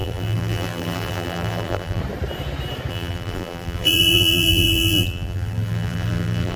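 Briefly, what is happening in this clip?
Motorcycle engine running steadily under way in traffic, its low drone stepping up and down with the revs.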